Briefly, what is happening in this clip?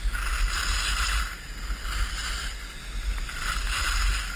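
Skis hissing and scraping over packed snow.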